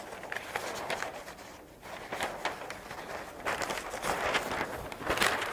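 Large sheet of thin Kitakata paper rustling and crackling irregularly as it is flexed and handled, with a quieter spell about one and a half seconds in.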